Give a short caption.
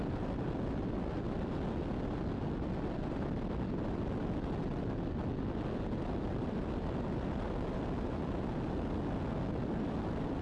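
Steady, loud wind rush over the microphone of a Bajaj Pulsar NS200 ridden at top speed, with its single-cylinder engine held at high revs underneath. The sound stays even, with no gear changes or rises in pitch.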